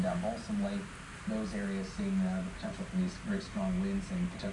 Minneapolis, USA
storm over lake calhoun, minneapolis- tornado coming
18 July, 20:30